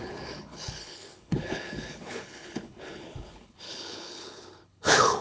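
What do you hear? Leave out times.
A man breathing hard in short, noisy gasps and huffs while crouched working in a tight space.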